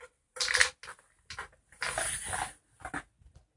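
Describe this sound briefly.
A dog sniffing and snuffling around the floor in a run of short, breathy bursts.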